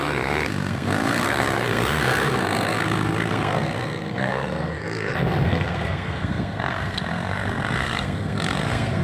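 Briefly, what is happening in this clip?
Several racing quad bike (ATV) engines revving hard, the pitch climbing and dropping over and over as the riders accelerate and shift.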